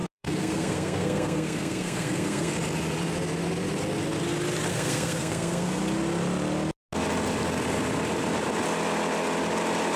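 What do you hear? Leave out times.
Tuk-tuk engine running while riding through traffic, its pitch rising and falling as it speeds up and slows down.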